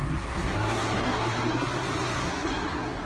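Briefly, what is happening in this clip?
2016 Dodge Charger SRT 392's 6.4-litre HEMI V8 with the mufflers deleted, heard from inside the cabin while driving. The exhaust note holds steady between three bursts of acceleration, when the engine note climbs.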